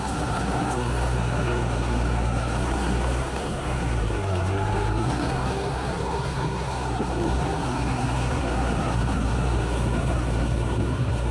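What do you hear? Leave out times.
Heavy diesel engine of earthmoving machinery running steadily.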